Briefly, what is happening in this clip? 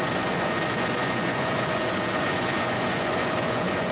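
Bell 206 JetRanger III's Allison 250 turboshaft running steadily, heard inside the cockpit: a high turbine whine of several steady tones over a loud, even rush of engine and rotor.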